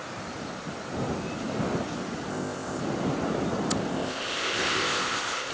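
Wind noise on the microphone: an uneven low rumble that builds about half a second in and eases near the end, with one faint click about three and a half seconds in.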